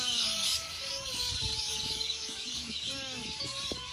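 A large flock of birds calling overhead: many overlapping squealing calls that glide in pitch, over a low rumble.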